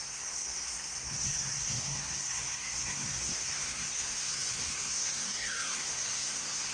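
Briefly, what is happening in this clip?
Park fountain's water jet spraying and splashing steadily into its stone basin, a constant high hiss of falling water.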